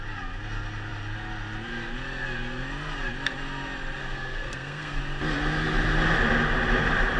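Yamaha YXZ1000R's three-cylinder engine pulling under load while driving, its pitch rising and falling with the throttle, heard from the cockpit. A little over five seconds in it gets louder.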